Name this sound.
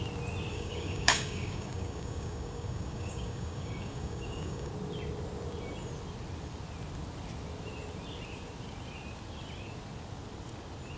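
drill clicks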